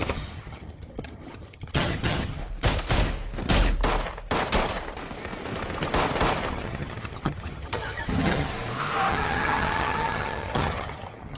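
Shootout on a film soundtrack: a fast burst of automatic rifle fire, then heavy rapid gunfire with single shots through the first half. About eight and a half seconds in comes a car's engine revving with a wavering tyre squeal, then one more shot.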